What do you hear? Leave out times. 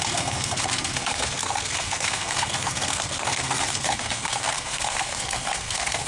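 Hooves of a four-horse coaching team clip-clopping on a hard road as they pull a stagecoach past, with many quick overlapping clops.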